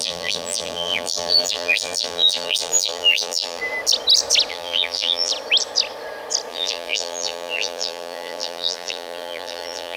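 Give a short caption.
Adventure motorcycle pulling away and shifting up through the gears.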